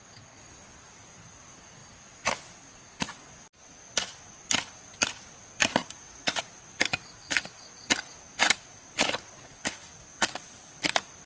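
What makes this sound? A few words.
wood chopping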